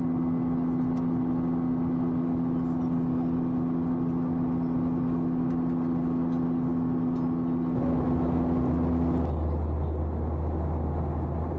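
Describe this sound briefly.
Steady in-flight cabin noise of a Boeing 737-800 at a window seat beside its CFM56-7B engine: a loud, even rush with several steady humming tones.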